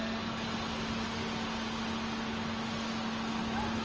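Injection moulding machine running during a preform mould test, giving a steady low hum over constant machine noise.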